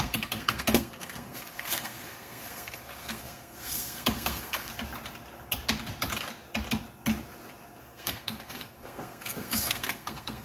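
Typing on a computer keyboard: irregular runs of clicking keystrokes with short pauses between them.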